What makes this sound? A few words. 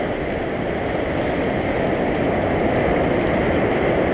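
ocean surf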